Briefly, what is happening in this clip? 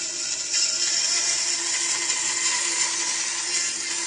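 Bandsaw running steadily, its blade cutting through a small block of wood to make wooden plugs, with a steady hum under a high hiss.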